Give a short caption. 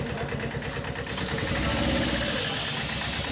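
Small mini-truck's engine idling steadily with an even, fast low pulsing.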